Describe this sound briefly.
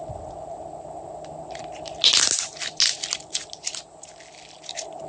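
Glossy slime squeezed and folded by hand, with sticky clicks and crackling pops.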